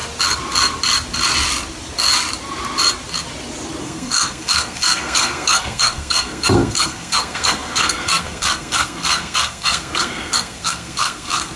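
Ming Shi Q Shave safety razor (a Futur clone) scraping through lathered stubble in quick, short strokes, a faint rasp with each stroke, about three a second. A single low thump about six seconds in.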